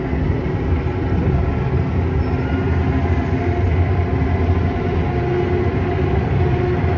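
Steady low rumble of a moving vehicle, with a few faint steady tones above it.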